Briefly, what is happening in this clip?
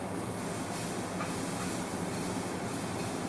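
Zucchini slices frying in butter on a hot steel teppanyaki griddle, a steady sizzle over a low hum.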